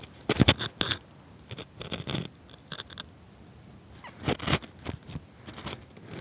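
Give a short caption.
A camera being set down and adjusted on stony gravel.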